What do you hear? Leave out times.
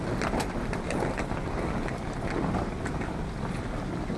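Wind buffeting the microphone with a steady low rumble, over scattered light clicks and taps.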